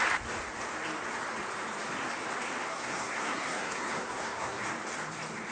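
Audience applauding, loud at first, then dropping about half a second in and holding steady.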